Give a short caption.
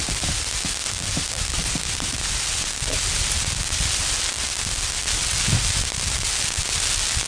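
Steady wind hiss and rumble on the microphone, with scattered sharp clicks.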